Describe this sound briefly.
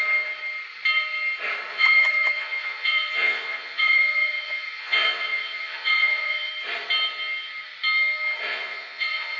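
Model 2-8-2 steam locomotive running with its sound system on.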